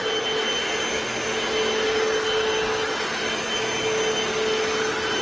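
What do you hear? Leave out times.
Hoover FloorMate hard-floor washer running steadily over a wood floor: an even motor and suction hum with a constant whine, broken by a few short knocks.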